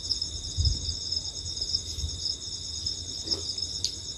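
Steady, shrill chirring of crickets, with a low rumble underneath and a couple of soft bumps.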